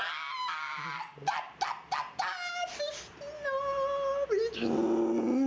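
A man's voice making short, high yelping and whimpering noises, then holding long sung notes, first a higher one and then, near the end, a lower steady one.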